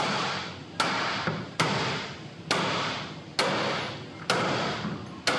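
Seven sharp taps about a second apart, each trailed by a brief fading hiss: hammer blows forcing a tight-fitting part into a 3D-printed go-kart rear wheel assembly.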